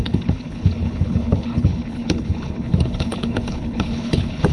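Small skiff at sea with a steady motor hum over a low rumble. Scattered sharp knocks and clicks come from fish and gear being handled at the bait tank.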